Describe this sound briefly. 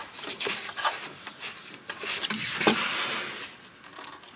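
Hands working a rubber part for the power steering back into place in a car's engine bay: rubbing and scraping of rubber against metal and plastic, with scattered small knocks and clicks.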